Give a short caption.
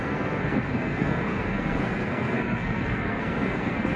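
Steady road and engine noise of a moving Hyundai car, heard from inside the cabin.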